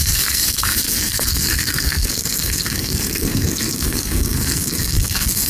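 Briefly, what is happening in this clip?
Battered fish deep-frying in hot oil in a cast-iron skillet over a wood fire: a steady sizzle full of small crackles and pops.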